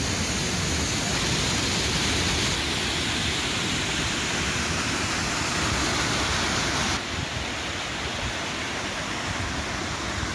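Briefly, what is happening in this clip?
Steady rushing roar of running water, like a waterfall or fast stream.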